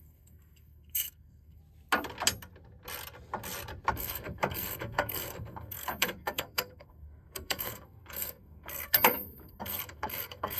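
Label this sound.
ratchet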